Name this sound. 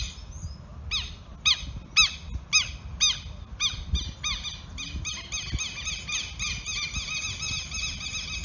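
bird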